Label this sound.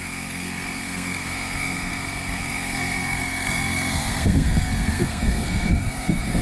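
backpack sprayer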